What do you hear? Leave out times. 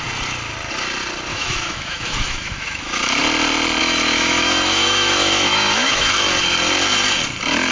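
Dirt bike engine being ridden on a trail. The throttle eases off in the first part.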